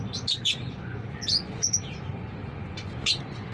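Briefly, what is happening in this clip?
Euwing mauve lovebird in a wire cage giving short, shrill chirps at irregular intervals, over a steady low hum.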